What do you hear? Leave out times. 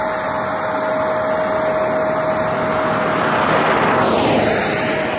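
Jet aircraft engines running at the airport with a steady whine over a wash of noise.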